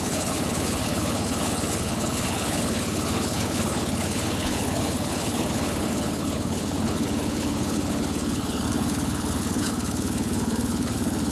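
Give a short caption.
1983 John Deere 214 garden tractor's single-cylinder Kohler engine running steadily and smoothly while the tractor is driven.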